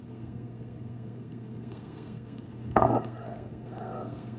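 Olive oil bottle and metal tongs handled over a cutting board: a sharp clink about three seconds in, followed by a couple of softer clinks, over a steady low hum.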